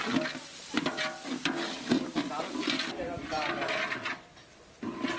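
Sliced onions and bay leaves frying in oil in a large aluminium pot, sizzling as a metal spatula stirs and scrapes against the pot. The sound drops away briefly a little before the end, then the scraping starts again.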